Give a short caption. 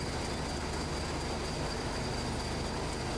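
Diesel shunter locomotive and its train of coaches rolling slowly past: a steady low diesel drone with the rumble of wheels on rails.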